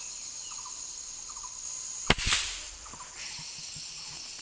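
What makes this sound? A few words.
gunshot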